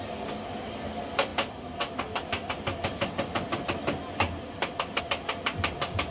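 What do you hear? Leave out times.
Busy street-market background of chatter with a steady hum.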